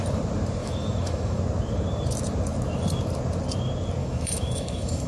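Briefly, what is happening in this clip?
Light metallic clicks of multi-tool pliers crimping a bottle-cap fishing lure.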